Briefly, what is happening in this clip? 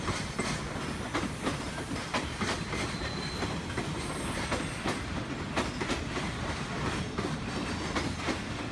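JR Freight Koki container flat wagons rolling past, steel wheels clattering continuously over rail joints and points with a low rumble, and short faint wheel squeals now and then.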